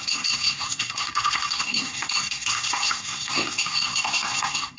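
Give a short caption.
Wire whisk beating eggs in a bowl: fast, steady clicking and rattling of the wires against the bowl.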